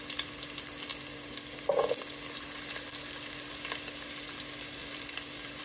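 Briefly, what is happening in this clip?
Chopped onion and garlic frying in hot oil in a pot, a steady sizzle with fine crackles throughout.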